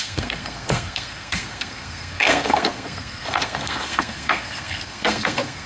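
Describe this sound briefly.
Irregular sharp chopping knocks, a blade or tool striking something wooden, sometimes singly and sometimes in quick runs. A few longer scraping or rustling sounds come between them.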